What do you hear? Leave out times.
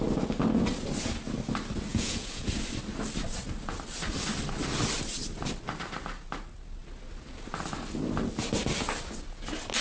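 Rustling and scraping of clothing and towel under a massage therapist's hands as the client's leg is bent and stretched and her hips are pressed over her clothes in a dry massage. The sound comes in an uneven stream of short scratches.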